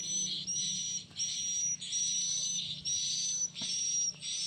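Recorded swiftlet calls, a lure sound for swiftlet houses, played through horn tweeters: short high chirps that rise and then hold, repeating about one and a half times a second, over a faint steady hum.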